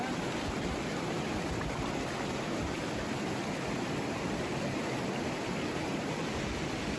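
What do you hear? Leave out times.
Steady rush of a waterfall and the stream below it, water pouring and splashing over rocks.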